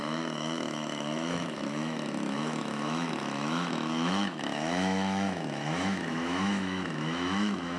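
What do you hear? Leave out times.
Model aircraft's GP 76 engine and propeller running through aerobatics.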